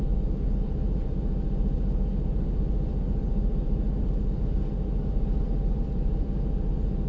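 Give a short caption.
Direct-injection 12-cylinder DML30HSJ diesel engine of a KiHa 182-500 railcar working steadily under power, heard inside the passenger cabin. The hydraulic transmission is in torque-converter drive as the train climbs a steep grade at about 60 km/h.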